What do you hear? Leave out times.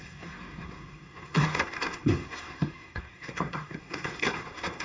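A narrow steel chisel worked by hand, paring and levering wood out from between drilled holes to cut a mortise slot: scattered sharp clicks, taps and short scrapes at irregular times.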